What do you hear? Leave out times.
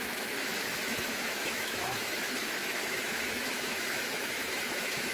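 Steady, even rushing of water, with a few faint ticks over it.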